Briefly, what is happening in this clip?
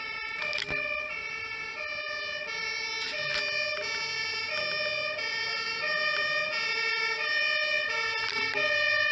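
German two-tone sirens (Martinshorn) of several fire engines and an ambulance, their high and low notes alternating out of step with one another and growing louder as the convoy approaches.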